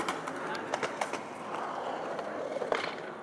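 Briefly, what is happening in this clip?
Skateboard landing an ollie down a concrete stair set.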